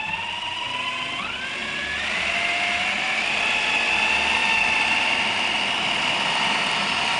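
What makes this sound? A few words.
food processor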